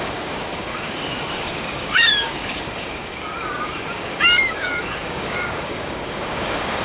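Birds calling over a steady rushing noise: several short calls that rise and fall in pitch, the two loudest about two and four seconds in.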